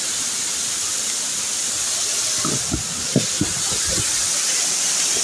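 Steady rushing hiss of a waterfall. From about halfway, a few short low thumps sound over it.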